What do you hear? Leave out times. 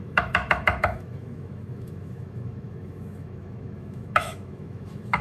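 Kitchen food preparation: a quick run of about six sharp knocks.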